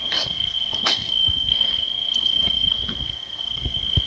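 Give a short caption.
Night-time cricket chorus: a steady high-pitched trill.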